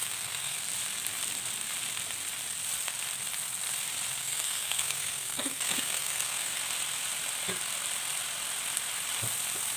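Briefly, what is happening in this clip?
Water spinach sizzling as it is stir-fried in a hot nonstick pan, with a spatula scraping and knocking against the pan now and then.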